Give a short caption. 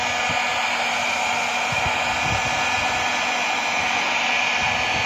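Bosch 2000 W electric heat gun running steadily, a continuous rush of hot air with a faint whine, as it melts a plastic welding rod into a groove along a cracked plastic water tank.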